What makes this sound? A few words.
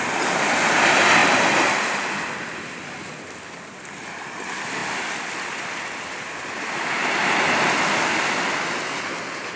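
surf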